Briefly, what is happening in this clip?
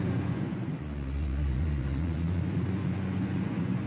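Caterpillar 120K motor grader's diesel engine running steadily as the machine blades soil.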